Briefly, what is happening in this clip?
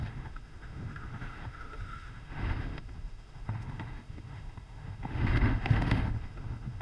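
Wind buffeting the microphone and water slapping against a plastic kayak hull.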